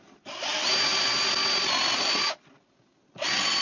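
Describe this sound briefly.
Handheld electric drill boring two holes through plywood.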